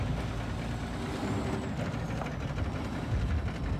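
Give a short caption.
A wheel loader's diesel engine working under load as it moves a dead wheel loader, running steadily, with thin high squeals that rise and fall now and then.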